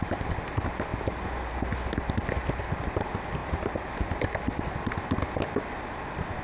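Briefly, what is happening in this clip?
Typing on a computer keyboard.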